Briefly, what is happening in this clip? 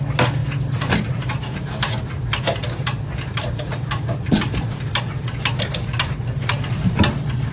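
Antique Girod pendulum wall clock ticking steadily.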